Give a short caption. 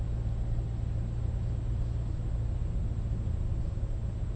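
Steady low rumble of a car driving along, engine and road noise heard from inside the cabin.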